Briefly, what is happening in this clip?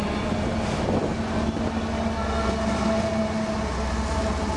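A CSX diesel locomotive running at close range with a steady engine hum. After a sudden cut, a freight train of autorack cars rolls past with a rumble of wheels on rail.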